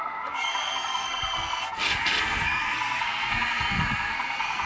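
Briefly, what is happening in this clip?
Small electric motors on a scale RC wheel loader whining steadily in several tones as its mixing bucket's paddle shaft churns sand.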